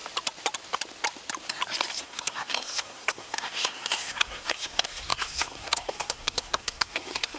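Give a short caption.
Mouth-close eating sounds of braised pig head: wet smacking, slurping and crunching as the glazed skin and meat are bitten and chewed, a dense run of quick irregular clicks.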